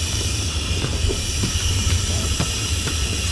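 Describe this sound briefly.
Propane gas burner firing a drum kiln: a steady low roar with a hiss.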